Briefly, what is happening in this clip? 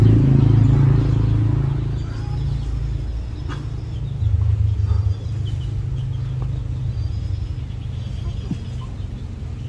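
Chickens clucking.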